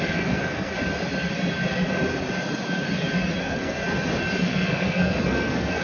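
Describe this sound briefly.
Empty coal cars of a freight train rolling past with a steady rumble and a thin, steady high squeal from the wheels.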